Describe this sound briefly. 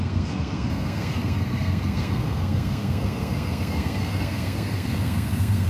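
BNSF double-stack intermodal train's cars rolling past close by: a steady, loud rumble of steel wheels on rail.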